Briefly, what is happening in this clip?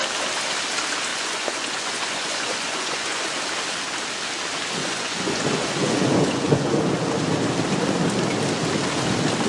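Rain falling steadily on leaves.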